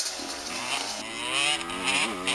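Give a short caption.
Yamaha YZ85 and KTM 125 two-stroke dirt bike engines revving up and down under throttle, their pitch rising and falling as they ride.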